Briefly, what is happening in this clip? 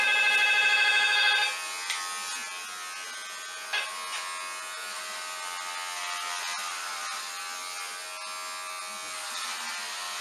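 Electric hair clippers running with a steady buzz while cutting hair.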